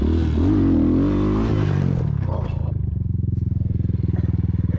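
250 cc Chinese dirt bike engine revving up and down under a rush of wind noise. About three seconds in it settles to a steady idle as the bike lies tipped over on its side in the grass, still running.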